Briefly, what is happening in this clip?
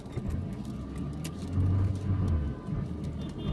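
Low engine rumble and road noise of slow street traffic, heard from inside a car's cabin, with a few light clicks.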